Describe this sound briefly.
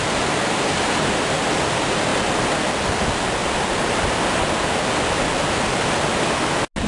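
Floodwater of a swollen river rushing by in a loud, even wash of noise.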